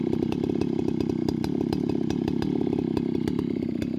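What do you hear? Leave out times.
Husqvarna 281 XP two-stroke chainsaw ripping a timber lengthwise along the grain.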